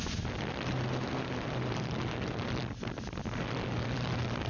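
FPV drone's electric motors and propellers running as a steady low hum under heavy wind rush on the onboard camera's microphone, dipping briefly about three seconds in.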